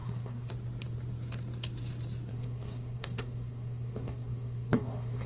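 Trading cards being handled: soft slides and rustles with a few light clicks as cards are flicked apart and set down, the sharpest two in quick succession about halfway through, over a faint steady low hum.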